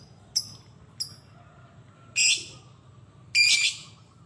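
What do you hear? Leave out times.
Lovebird calling.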